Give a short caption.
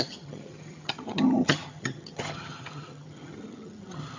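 Irregular clicks and metallic clinks of a wrench being worked on the cylinder bolts of a Stihl MS 391 chainsaw engine as they are torqued down, a few with a short metallic ring.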